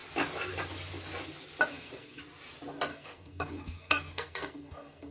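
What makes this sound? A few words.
cooking pans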